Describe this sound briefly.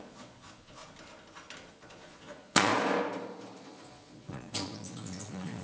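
Kitchen mixer tap turned on, water rushing into a stainless-steel sink in two spells that start suddenly.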